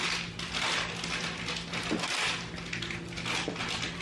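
A person drinking water from a cup: a run of soft gulps and breaths, the loudest about halfway through.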